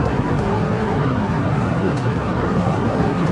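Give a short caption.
Steady cruise cabin noise of an Airbus A350-900 airliner: an even, loud rush of airflow and engine noise heard from an economy seat.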